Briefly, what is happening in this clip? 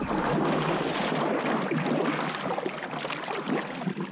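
Kayak paddle strokes: the blades dipping and splashing in the river, water running off them between strokes.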